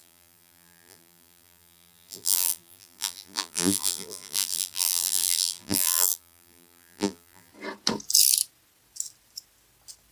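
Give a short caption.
Cardboard phone box handled on a table: sharp knocks and taps as it is set down and turned over.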